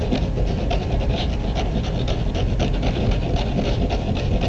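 Hand leather rougher scratching the back of a small leather piece in quick, faint, repeated strokes, about four a second, scuffing the slick surface so the glue will grip.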